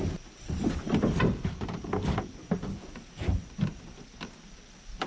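A large truck hood being set down and shoved into place on a wooden flatbed: a run of irregular clunks and scrapes for a couple of seconds, then a few separate knocks as it is nudged into position.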